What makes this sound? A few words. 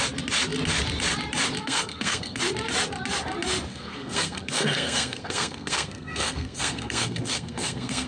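spray bottle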